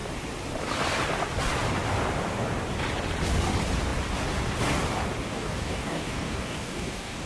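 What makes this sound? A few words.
noise ambience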